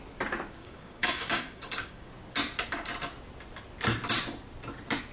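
Sharp gunshot cracks on a rifle range, about a dozen at irregular intervals, some with a short high ringing after them; the loudest pair comes about four seconds in.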